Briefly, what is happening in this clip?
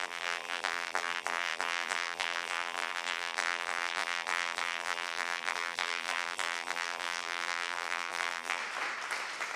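Audience applauding.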